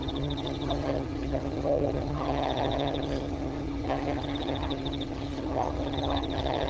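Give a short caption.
African elephants drinking at a waterhole.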